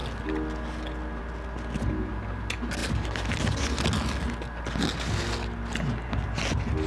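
Close-miked chewing of a bacon cheeseburger: irregular wet smacks and clicks of the mouth, with the burger's paper wrapper crinkling now and then as it is handled.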